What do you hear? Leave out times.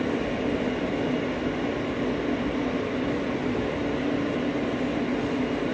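New York City subway car in motion, heard from inside the car: a steady rumble of the train running.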